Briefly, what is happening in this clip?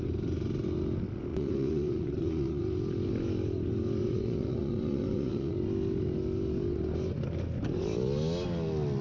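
Trail motorcycle engine running under way, its revs rising and falling again and again, with scattered knocks and rattles mixed in.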